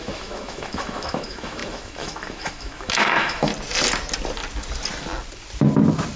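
Handling noises: scattered footsteps and knocks, a rustle of fir branches about two and a half seconds in as a Christmas arrangement is put down on a counter, and a louder thump near the end as a bottle is set beside it.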